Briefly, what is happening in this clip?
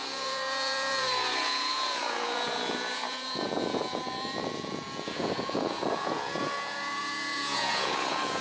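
Rave 90 nitro RC helicopter flying aerobatics: its glow engine and rotor whine rise and fall in pitch over and over as it swoops through manoeuvres.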